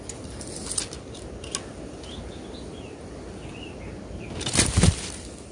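Wing flaps and rustling as a greater coucal lands at the nest, loudest about four and a half seconds in, with a shorter burst about half a second in. Faint short chirps from small birds in between.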